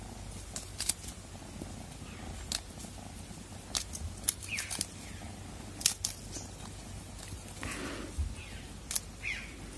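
A kitten playing with a toy dangling on a string over dry dirt and leaves: scattered sharp clicks and ticks over a steady low rumble, with a few short, high chirps.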